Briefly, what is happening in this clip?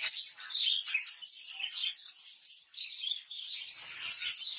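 Fallow king budgerigars chattering and warbling without a break, a dense run of high chirps and squawks.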